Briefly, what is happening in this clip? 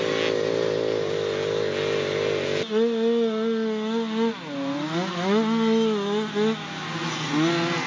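Small 50 cc Mofa moped engines revving as they ride a dirt track, the pitch repeatedly climbing under throttle and dropping off for the turns. The sound switches abruptly to another bike several times.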